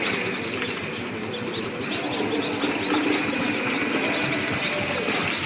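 Water jets from a homemade solenoid-valve fountain spraying and splashing into a pool, a steady hiss. Faint high squeaky gliding tones come and go over it.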